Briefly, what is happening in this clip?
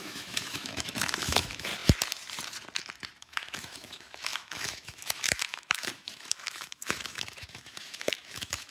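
A sheet of printer paper being crumpled and crushed in the hand close to the microphone.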